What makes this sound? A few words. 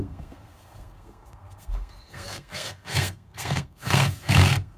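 drill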